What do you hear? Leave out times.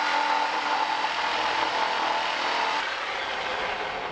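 Corded power saw cutting a notch into the top board of a wooden pallet.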